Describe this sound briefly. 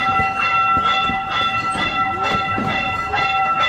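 Replica C. P. Huntington amusement-park train rolling along its track, heard from an open passenger car.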